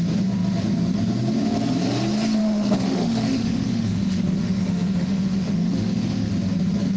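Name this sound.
truck exhaust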